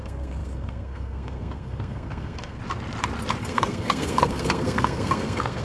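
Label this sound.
horse hooves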